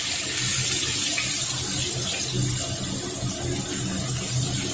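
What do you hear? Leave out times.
Sliced onions sizzling in hot oil in a kadai, a loud steady hiss as they are dropped in by hand, easing slightly as the oil cools around them.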